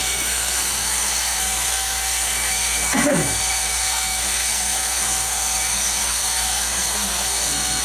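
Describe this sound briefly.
Corded electric dog-grooming clippers running steadily with a high whine as they cut through a miniature schnauzer's coat.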